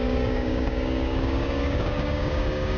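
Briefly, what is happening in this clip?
Gabro Stage 3 tuned Aprilia Tuono V4 motorcycle engine under hard riding, its revs climbing and dropping again and again as it pulls through the gears and backs off.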